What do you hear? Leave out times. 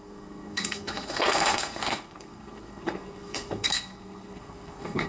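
Small hard-shelled bubblegum eggs dropped into a glass jar, clicking and clinking against the glass and each other.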